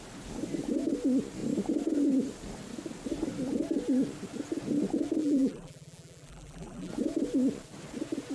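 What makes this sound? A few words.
pigeon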